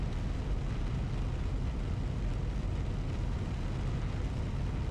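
Steady engine and road noise of a vehicle driving on a highway, heard from inside the cab: an even low rumble under a constant hiss.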